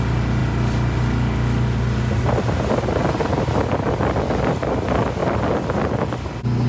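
Fishing boat's engine running steadily under way. About two and a half seconds in, the engine drops out and gives way to wind buffeting the microphone over open water.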